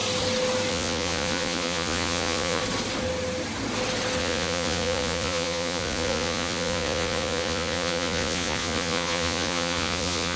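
Pet grooming blower dryer running steadily, a loud rush of air with a steady motor whine, drying a wet husky's coat.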